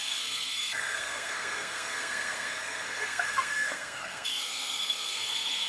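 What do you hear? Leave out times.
Handheld hair dryer blowing, a steady rush of air with a high whine.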